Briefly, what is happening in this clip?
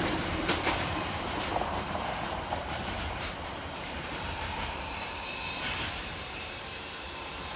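Container freight train passing close by, its wagon wheels clattering over rail joints in a run of rapid clicks.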